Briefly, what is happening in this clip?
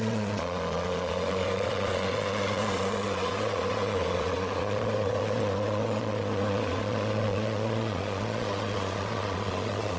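Tigercat 635D six-wheel skidder's diesel engine running steadily under load as it drags logs, a deep, even engine note.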